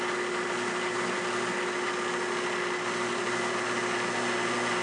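Drill press motor running steadily with a chamfer tool turning in the chuck, a constant hum with a few steady tones.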